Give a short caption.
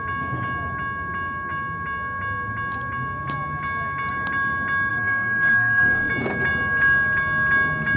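Railroad crossing bells (General Signals Type 1) ringing with rapid, even strikes, over the low rumble of doublestack container cars rolling past.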